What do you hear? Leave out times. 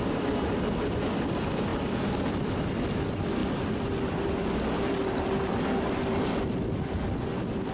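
Amphibious tour bus under way on the water: its engine runs steadily with a constant hum, over the rush of water churning along the hull and wind buffeting the microphone.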